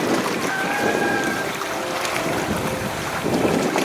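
Pool water splashing and sloshing as several seals swim and jostle at the surface, with faint thin tones in the background during the first half.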